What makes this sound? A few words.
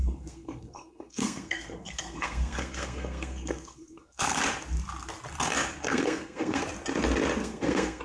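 eating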